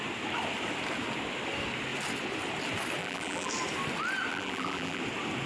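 River water flowing steadily, an even noise with no break, with a brief faint call about four and a half seconds in.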